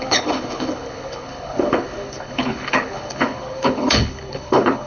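Irregular clinks and knocks of metal cookware being handled on a gas stove. The loudest is a knock with a dull thump about four seconds in, followed by another sharp clink soon after.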